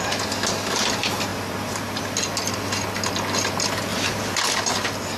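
Scattered light clicks and knocks of a motherboard and its cable connectors being handled inside a metal PC case, with a brief cluster of louder clicks about four and a half seconds in, over a faint steady low hum.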